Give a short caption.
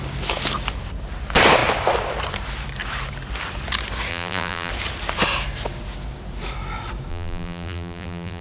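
Fast footsteps crashing through forest undergrowth.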